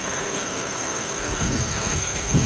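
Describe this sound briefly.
Steady, high-pitched insect chorus.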